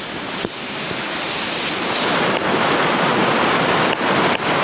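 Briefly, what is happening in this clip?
Kitchen knife chopping garlic cloves on a wooden cutting board.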